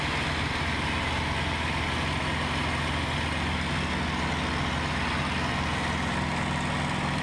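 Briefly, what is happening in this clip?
P-51D Mustang's Packard Merlin V12 engine running steadily in flight, loud and unbroken.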